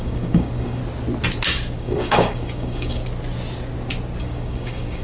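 A few faint, brief rustles and taps as a clear Duralar plastic sheet and a paper pocket are handled and pressed on a cutting mat, clustered about one and a half to two and a half seconds in, over a faint low hum.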